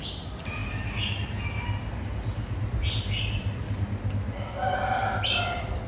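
Baby macaque giving short, high-pitched calls about four times, the crying contact calls of an infant looking for its mother, over a steady low hum.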